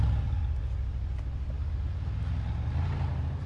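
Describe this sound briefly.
Brabus-tuned Mercedes-Benz G550 4x4²'s 4.0-litre twin-turbo V8 pulling away.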